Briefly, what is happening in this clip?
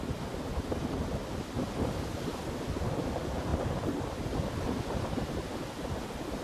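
Choppy lake waves breaking and washing over a rocky, pebbly shore, in a strong wind that buffets the microphone with low rumbling gusts.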